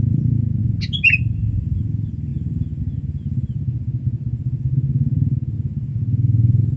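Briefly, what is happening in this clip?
Sooty-headed bulbul (kutilang) giving loud, sharp call notes, each a quick downward sweep, about nine at irregular intervals, some in close pairs. A steady low rumble runs underneath.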